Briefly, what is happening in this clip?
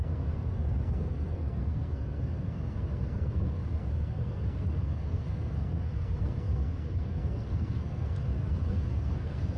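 Mango velomobile rolling along a paved street: a steady low rumble of tyres and body on the road, mixed with wind on the microphone.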